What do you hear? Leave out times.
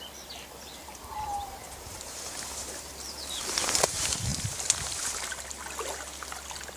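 Shallow river water splashing and sloshing in several separate bursts as a hooked brown trout thrashes and is drawn into a landing net by a wading angler, over the steady trickle of the stream.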